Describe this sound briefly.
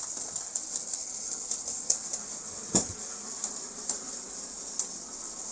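Model railway steam locomotive, newly repaired and being run in, running on its track.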